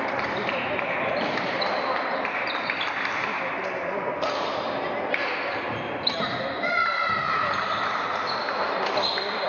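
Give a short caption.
Badminton rally on a wooden court in a large hall: sharp cracks of racquets hitting the shuttlecock, footfalls, and a few brief squeaks of shoes on the wooden floor, with voices in the background.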